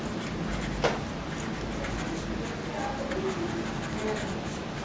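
Felt-tip marker writing on paper: faint scratching strokes, with a light tap about a second in.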